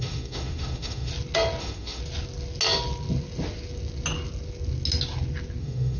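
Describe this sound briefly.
A metal spoon and small bowls clink sharply about a dozen times against a stainless steel pan of carrots.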